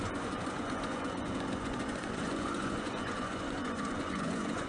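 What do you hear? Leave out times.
Dirt bike engine running on a rough, rocky trail, its pitch rising and falling again and again with the throttle, over a constant rushing noise.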